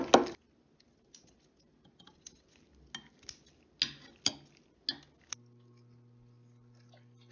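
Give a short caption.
Kitchen handling sounds: clicks, knocks and clinks of an oven door and glass food containers.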